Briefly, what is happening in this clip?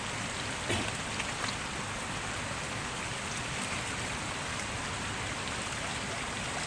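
Shallow stream rushing and splashing around the legs of a person standing in it: a steady watery hiss, with a couple of faint knocks.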